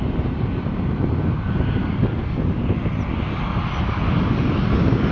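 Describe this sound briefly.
Embraer ERJ-195 jet's CF34 turbofans on landing: engine noise through short final and touchdown, with a steady low rumble.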